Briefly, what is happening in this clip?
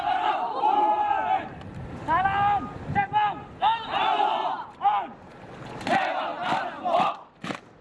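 A squad of military cadets shouting a rhythmic group chant (yel-yel) in unison, loud and forceful.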